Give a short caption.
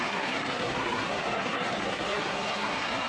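Steady city street noise with traffic.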